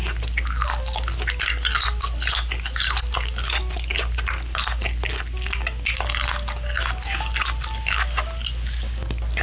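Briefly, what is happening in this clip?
Chewing of Nik-L-Nip wax-bottle candy.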